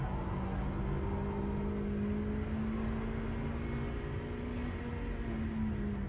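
Turbocharged Mazda MX-5 four-cylinder engine running hard at high revs as the car accelerates, its note climbing slowly over about five seconds before easing slightly near the end, over a dense low rumble.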